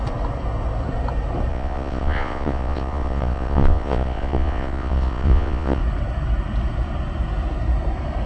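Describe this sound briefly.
Steady low rumble inside the cabin of a car that has just crashed, with scattered knocks and clicks as things move about.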